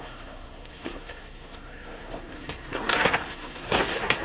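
Paper instruction booklet being unfolded and leafed through by hand, rustling in two short spells, about three seconds in and again about four seconds in.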